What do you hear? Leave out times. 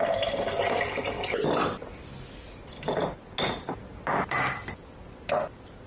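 Glass clip-top jars clinking and knocking on a countertop, their wire-bail lids clacking shut, with liquid and pickles being poured and tipped into the jars in between. Many separate sharp clinks scattered throughout.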